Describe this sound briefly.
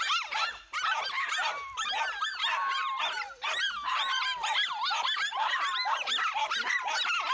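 Several dogs barking and yelping over one another without a break as they lunge at a cornered tegu lizard.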